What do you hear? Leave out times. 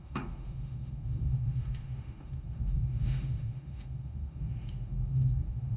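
A few light metal clicks and rubbing as mole grips (locking pliers) are adjusted and clamped onto a mower's rubber fuel pipe, with a steady low hum underneath.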